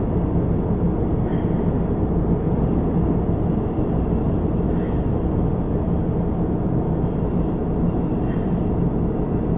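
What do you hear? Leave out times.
Steady low rumble of a car in stopped traffic, heard from inside the cabin.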